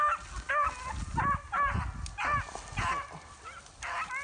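Beagles baying in short, repeated barks, about two a second, as they run a freshly jumped rabbit on its scent.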